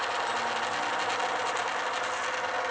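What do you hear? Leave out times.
Motor-driven cinema film-reel machinery running steadily, with a whine that slowly falls in pitch.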